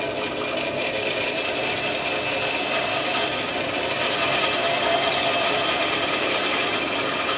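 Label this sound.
bandsaw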